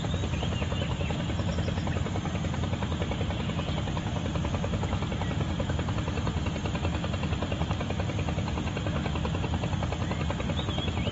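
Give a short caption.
Steady low rumble.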